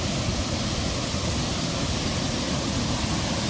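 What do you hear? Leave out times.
Steady rush of a small waterfall splashing into its pool.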